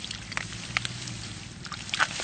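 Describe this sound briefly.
Hands sloshing and splashing in shallow muddy water, with irregular small splashes and scattered clicks of wet mud and stalks being pushed aside.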